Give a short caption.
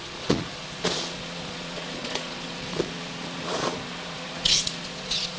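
Shrink-wrapped cardboard blaster boxes being handled on a table: scattered light knocks and taps.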